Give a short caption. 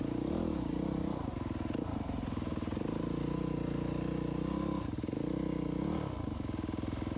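Enduro dirt bike engine running under the rider, its pitch rising and falling over and over as the throttle is worked on a rough, rocky trail.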